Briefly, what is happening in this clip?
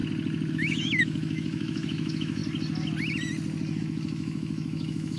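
An engine running steadily with a fine, even pulse, and a few bird chirps over it.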